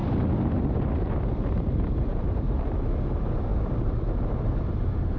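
Strong wind buffeting the microphone: a loud, steady, low rumble.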